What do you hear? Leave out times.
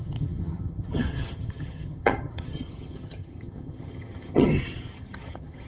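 A man grunting and breathing hard with effort as he heaves on a breaker bar to tighten a semi truck's oil drain plug, over a low rustling of his body and clothes.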